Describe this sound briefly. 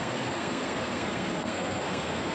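Steady rush of falling water from a waterfall, even and unbroken, with a thin steady high-pitched tone above it.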